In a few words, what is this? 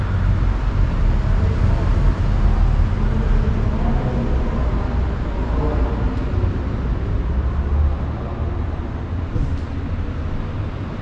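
ambient noise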